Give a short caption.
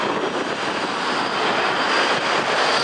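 LNER A4 Pacific steam locomotive Bittern working slowly tender-first, giving a steady rushing hiss of steam and exhaust.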